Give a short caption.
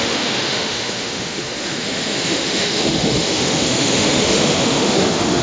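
Ocean surf.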